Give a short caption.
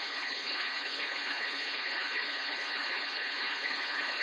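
Lionel O-scale Milwaukee Road S-3 steam locomotive model giving a simulated steam blowdown at its cylinders: a loud, steady hiss that starts suddenly.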